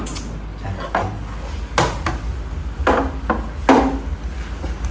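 Five sharp knocks about a second apart, each with a brief ringing tone, as of something hard being struck or set down; the last two are the loudest.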